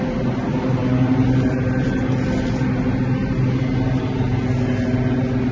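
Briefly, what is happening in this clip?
An engine running steadily at a constant pitch, a continuous drone that swells and eases a little in loudness.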